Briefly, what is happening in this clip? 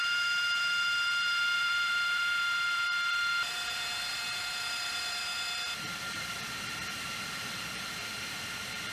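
AV-8B Harrier II's Pegasus turbofan engine running at idle on the ground: a steady high-pitched whine with several tones over a rush of jet noise.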